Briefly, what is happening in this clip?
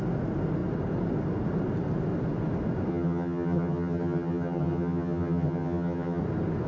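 Steady cabin roar inside a Boeing 737-800 in flight, heard over the wing: the drone of its CFM56-7B turbofan engines and rushing airflow, with a faint thin high tone held steady above it.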